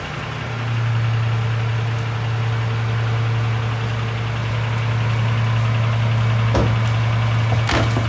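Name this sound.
garbage truck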